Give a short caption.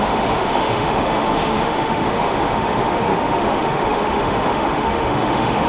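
Dairy milking parlor equipment running steadily, a constant mechanical drone of the milking system, with a few short bursts of hissing air spread through.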